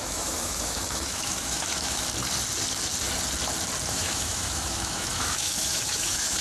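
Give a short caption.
Snakehead fish pieces sizzling in shallow oil on a flat tava pan.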